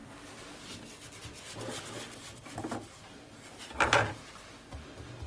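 Hands rolling and pressing a log of semolina dough on a countertop: soft rubbing strokes, the loudest one about three and a half seconds in, followed by a few faint dull thuds.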